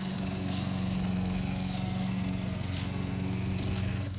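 A motor runs with a steady, even hum, with small birds chirping briefly every second or so.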